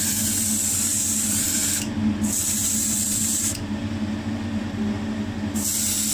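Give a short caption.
Airbrush hissing as it sprays paint, in bursts.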